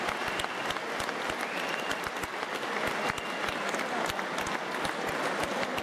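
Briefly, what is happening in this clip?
Audience applauding steadily, a dense patter of hand claps, with a few voices calling out over it.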